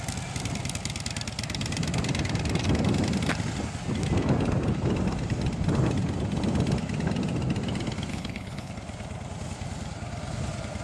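2006 Harley-Davidson FXSTD Softail Deuce V-twin engine running at low revs through a slow cone weave. It grows louder as the bike passes close about halfway through, then fades as it rides away. One sharp click comes about a third of the way in.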